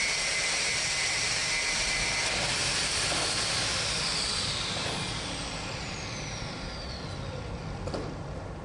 Craftsmen working, inevtably listening to the radio while airplanes keep coming in. A normal day in the northern part of cologne.
Cologne, Germany, March 2012